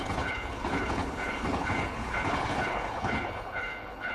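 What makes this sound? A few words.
crossing bell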